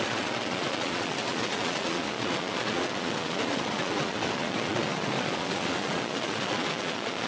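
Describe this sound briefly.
Ocean surf breaking on rocks: a continuous rushing wash of water that swells and eases slowly.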